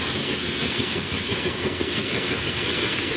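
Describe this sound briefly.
Freight train of coal gondola cars rolling past on a curve, with steady wheel and rail clatter, and faint, high wheel squeal now and then.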